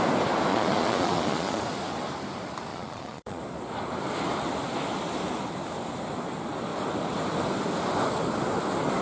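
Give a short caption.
Ocean surf breaking and washing up a sandy beach, a continuous rushing wash that swells and eases as the waves come in.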